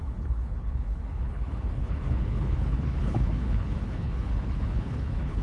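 Vehicle engine and low rumble heard from inside the cab, joined about one and a half seconds in by a steady hiss and wash of water as the tyres drive into floodwater running over the causeway.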